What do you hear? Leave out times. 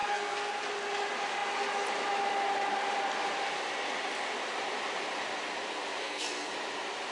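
A freight train of loaded open hopper wagons hauled by an electric locomotive rolls past.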